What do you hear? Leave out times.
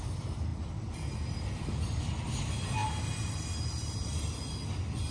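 CSX double-stack intermodal container cars rolling past: a steady low rumble of steel wheels on rail.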